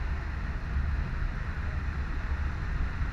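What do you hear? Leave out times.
Passenger train running along the track at speed: a steady rumble of wheels on rails that stays even throughout.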